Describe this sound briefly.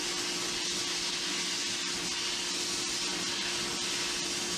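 Sandblaster's air nozzle blasting abrasive in a steady loud hiss, with a faint steady hum beneath.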